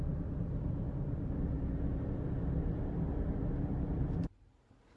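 Road and engine noise inside a moving car, a steady low rumble that cuts off suddenly about four and a half seconds in.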